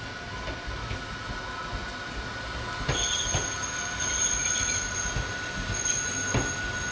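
Old Hakone Tozan Railway Moha 1-type electric railcar rolling slowly in, its wheels squealing on the rails with a steady high whine. A second, higher squeal joins around the middle. Sharp knocks of the wheels over rail joints or points come twice around the middle and twice near the end.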